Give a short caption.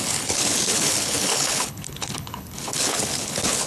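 Crinkling and rustling with scattered light clicks, coming in uneven bursts with short lulls between them: handling noise from plastic Schleich toy figures being moved about by hand.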